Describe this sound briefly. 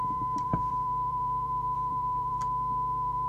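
Steady 1 kHz test tone from a President Walker ASC CB radio receiving a signal generator's test signal during receiver alignment, over a low mains-style hum.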